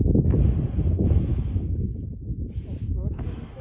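Wind buffeting the microphone in a heavy low rumble. Over it come four short breathy hisses: a seal breathing through its nostrils at a breathing hole in the ice.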